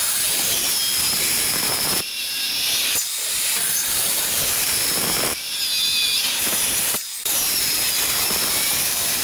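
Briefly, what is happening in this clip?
Maktec handheld circular saw cutting shallow grooves across a hardwood stair tread in a series of passes. The blade's whine dips and recovers as it bites, and each pass cuts off abruptly.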